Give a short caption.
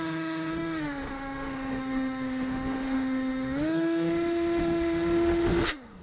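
Motor and propeller of a radio-controlled model flying boat, recorded onboard in flight: a steady pitched drone with a high whine above it, stepping up and down in pitch as the throttle changes.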